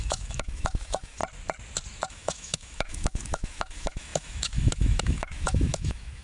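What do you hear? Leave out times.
Wooden pestle pounding garlic and red chilies in a mortar.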